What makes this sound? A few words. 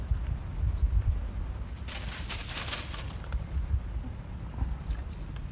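rustling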